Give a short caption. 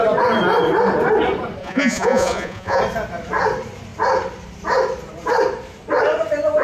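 Several men arguing in raised voices, with a dog barking repeatedly.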